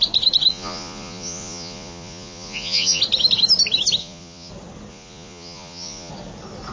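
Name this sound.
goldfinch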